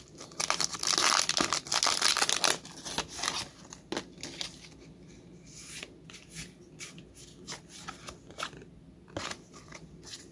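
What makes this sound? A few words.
card pack wrapper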